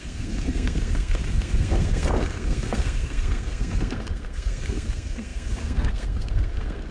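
Wind buffeting the microphone of a camera mounted on a Santa Cruz Hightower mountain bike moving fast down a dirt singletrack, over a steady low rumble of tyres on the trail, with frequent clicks and knocks of the bike rattling over roots and bumps.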